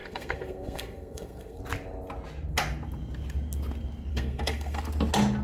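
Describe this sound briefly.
Scattered light knocks and clicks of hands and parts being handled on a generator frame.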